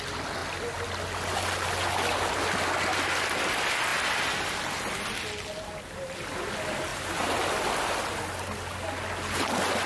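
Small waves lapping and washing up over a pebbly coral-rubble beach, rising and falling in slow surges. The loudest wash comes near the end.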